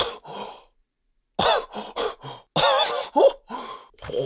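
A man laughing in a string of short bursts, some with a shaking, wavering pitch.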